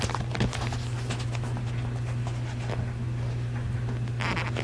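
A few light clicks and taps from handling things on a fly-tying bench, clustered in the first second, with a short soft rustle near the end, over a steady low electrical hum.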